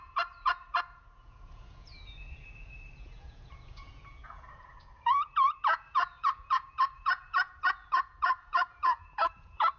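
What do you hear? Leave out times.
Hen-turkey yelping in two runs, a short run of about nine yelps.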